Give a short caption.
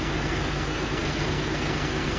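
Cummins LT10 six-cylinder diesel engine of a 1993 Leyland Olympian double-decker bus, heard from inside the passenger saloon, running steadily at one unchanging engine speed.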